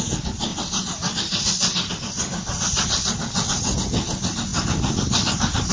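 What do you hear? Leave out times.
A USATC S160 2-8-0 steam locomotive approaching under steam.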